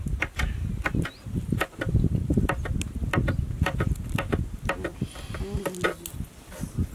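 Kitchen knife chopping green beans on a plastic cutting board: a run of quick, irregular taps, about three a second, thinning out near the end.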